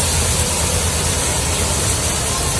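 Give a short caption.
A John Deere 5050E tractor's three-cylinder diesel running a PTO-driven thresher that is threshing soybean plants, with a steady drone and low hum.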